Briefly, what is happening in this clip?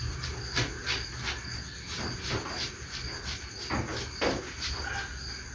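Crickets chirping in a steady pulsing chorus. About half a dozen short, sharp noises come through it.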